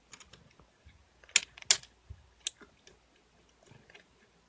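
Small plastic toy parts clicking and tapping as a replacement face is worked onto a tiny toy head by hand, with three sharper clicks around the middle.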